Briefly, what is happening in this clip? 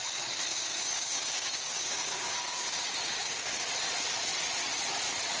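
Horizontal band sawmill running and cutting through a log: a steady high hiss of the band blade in the wood over the machine's mechanical hum. The sound changes abruptly in level and tone a few times.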